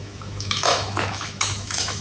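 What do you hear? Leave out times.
Close-miked wet chewing and lip smacking as a piece of mutton curry is eaten.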